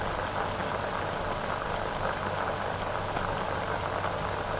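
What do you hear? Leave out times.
Steady hiss and crackle of an old optical film soundtrack, with a low hum underneath and no rhythm.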